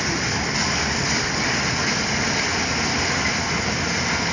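Boeing 777-200ER's twin GE90 jet engines on final approach, a steady distant rumble.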